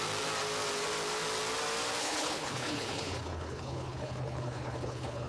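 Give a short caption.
Pickup pulling-truck engines under full throttle dragging a weight-transfer sled. The first runs hard.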